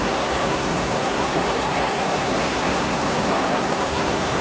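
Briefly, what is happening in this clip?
Steady machine din of a large factory hall full of injection-moulding machines with gantry take-out robots: an even, loud hiss with faint steady hums underneath.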